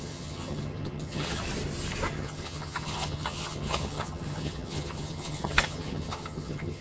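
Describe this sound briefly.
A sheet of origami paper handled, folded and creased by hand: quiet continuous rustling and rubbing, with a few sharper crackles.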